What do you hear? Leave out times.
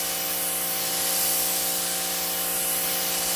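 Parkside PHD 170 D2 electric pressure washer running, its pump motor humming steadily under the hiss of the water jet hitting a marble step.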